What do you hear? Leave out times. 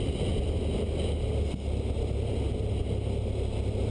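Cessna 152's four-cylinder Lycoming engine and propeller droning steadily, heard inside the cockpit on the approach to landing. The engine note shifts slightly a couple of times as power is adjusted.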